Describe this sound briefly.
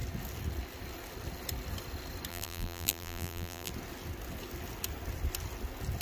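Wind buffeting the microphone over the low rumble of an electric bike rolling along a paved trail, with a scatter of short, light clicks.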